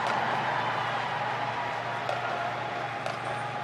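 Large stadium crowd applauding and cheering, slowly fading, until the sound cuts off suddenly near the end.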